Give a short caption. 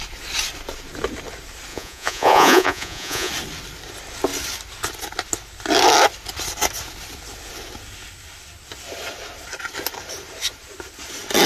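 Zipper on a BabyBjörn One Air mesh baby carrier being pulled in three short, loud runs.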